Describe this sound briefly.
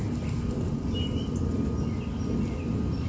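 Steady low outdoor background rumble with a faint constant hum.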